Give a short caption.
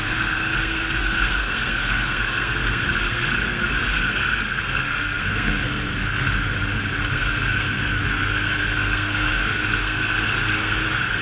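Motorcycle engine running at road speed under a steady rush of wind on the camera.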